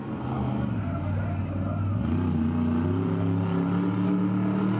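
Monster truck engine revving: its pitch falls off in the first second, then it revs up again about two seconds in and holds at high revs.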